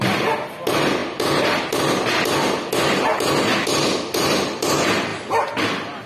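Hammer blows on the planking of a wooden boat hull, about two strikes a second, each with a short metallic ring, growing fainter near the end.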